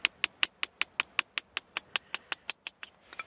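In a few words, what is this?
batoning knife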